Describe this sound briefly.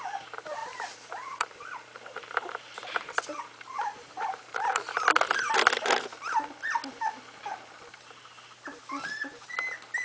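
A litter of 16-day-old puppies squeaking and whimpering.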